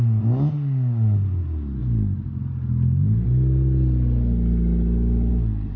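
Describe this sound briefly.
Honda Civic EJ9 running through a freshly fitted custom exhaust system, idling steadily and revved several times.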